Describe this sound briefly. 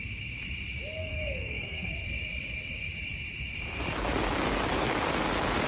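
Night chorus of crickets and other insects trilling steadily.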